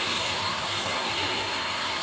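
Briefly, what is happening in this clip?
Sandblaster gun in a blast cabinet blasting rust off steel tape-gun parts: a steady, loud hiss of compressed air and abrasive grit.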